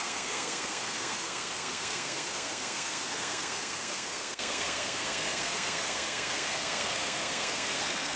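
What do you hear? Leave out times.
Waterfall: white water pouring over rock ledges, a steady rushing hiss.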